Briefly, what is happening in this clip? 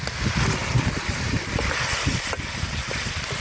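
Wind buffeting the microphone, a gusty low rumble over a steady hiss, with a few sharp clicks.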